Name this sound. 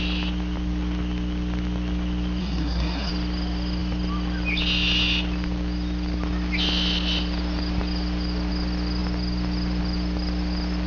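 insects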